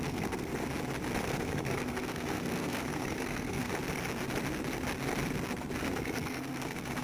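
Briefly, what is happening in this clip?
Wind rushing over a bike-mounted camera's microphone while riding along a road, a steady loud rumble and hiss.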